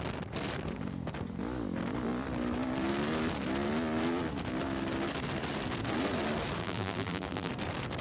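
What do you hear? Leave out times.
Yamaha YZ250F motocross bike's single-cylinder four-stroke engine revving up and down repeatedly as it is ridden hard, under loud wind rush over the microphone.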